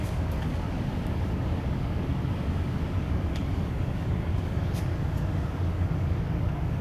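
Wright-bodied DAF double-decker bus engine running as a steady low drone, heard from inside the bus at the front while it moves slowly through the yard. A few faint ticks sit over it.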